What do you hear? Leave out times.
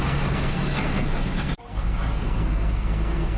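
Steady low engine and road rumble heard inside a moving bus, with children's voices chattering in the background.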